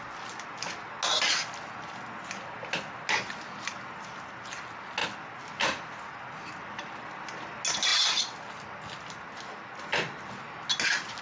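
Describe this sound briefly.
A metal utensil mashing boiled red-skin potatoes in a stainless steel pot, clinking and scraping against the pot's sides and bottom at irregular intervals, with a few louder clusters of clanks.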